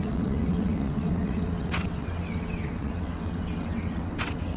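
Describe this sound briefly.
Woodland ambience: a steady high drone of insects with scattered bird chirps and a few sharp clicks.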